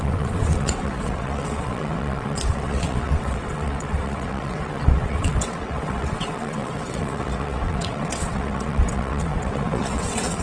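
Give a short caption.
Close-up eating sounds: rice and curry squished and mixed by hand on metal plates, with chewing and scattered small clicks.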